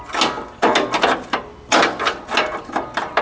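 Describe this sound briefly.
A John Deere RX95 riding mower's starting system clicking and clunking irregularly as a weak stand-in battery tries to crank it: it acts like it's trying, but the engine does not turn over.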